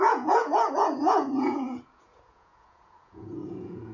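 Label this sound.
dog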